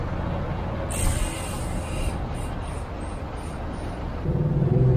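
Street traffic: a steady low rumble of road vehicles, with a short hiss about a second in. Near the end a vehicle engine hum grows louder.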